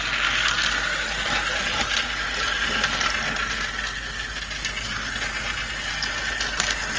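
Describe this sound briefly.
Motorized plastic toy race track running.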